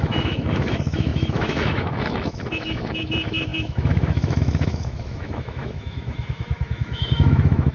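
A motor vehicle engine running with uneven throttle, likely a motorcycle, and a few short horn beeps.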